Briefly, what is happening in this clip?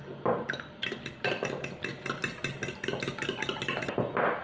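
Metal fork beating two raw eggs in a small bowl.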